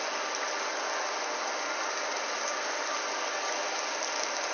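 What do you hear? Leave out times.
Chicken gizzards frying in oil in a skillet: a steady sizzle with fine crackling.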